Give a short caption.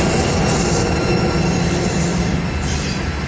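Pacific National 81 class diesel locomotive passing with its engine droning.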